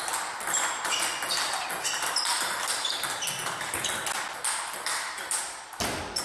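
Table tennis balls striking bats and tables in a quick, irregular stream of overlapping pings and clicks from rallies on more than one table.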